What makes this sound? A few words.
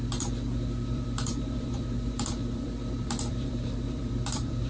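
computer clicking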